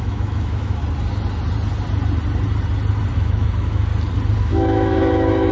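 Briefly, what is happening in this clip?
Diesel freight locomotive's air horn sounding a chord of several steady tones.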